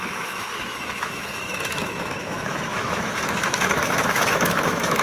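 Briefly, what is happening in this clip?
A Power Wheels ride-on toy truck, rewired from its stock 6-volt battery to an 18-volt Ryobi tool battery, driving on asphalt: its electric motors and gearboxes whine and its hard plastic wheels rattle.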